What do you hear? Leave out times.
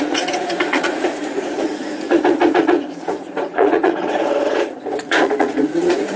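A small metal carving tool scraping and shaving damp cement on a cast cement column, in short repeated scratchy strokes with light clicks of the blade against the cement.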